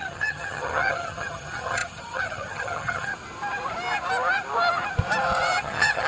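A flock of geese honking: many short calls overlapping one another, building slightly toward the end, with a few light clicks among them.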